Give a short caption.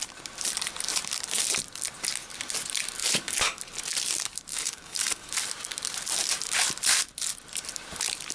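Lucchese roper boots stomping on and grinding an empty onion container against concrete, giving repeated irregular crackling, crumpling crunches.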